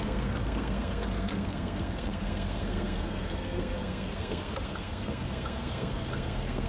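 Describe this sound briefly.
Car driving, heard from inside the cabin: the engine runs steadily under a constant hiss of tyres on a wet road, with scattered light ticks.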